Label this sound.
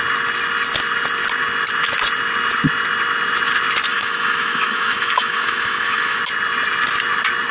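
clecos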